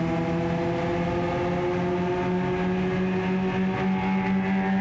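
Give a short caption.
Car engine heard from inside the car.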